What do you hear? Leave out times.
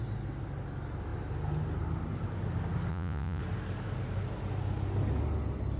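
Four-wheel-drive vehicle driving on the island's sand tracks: steady engine and road rumble.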